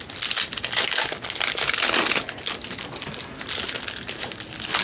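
Basketball trading card packs being opened by hand: the wrappers crinkle and tear and the cards rustle, in quick, irregular strokes.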